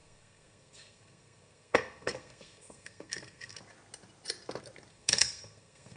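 A series of sharp clinks and knocks from a jar and bottle being handled. The first and loudest knock comes about two seconds in, another strong one a little after five seconds, with lighter clicks between.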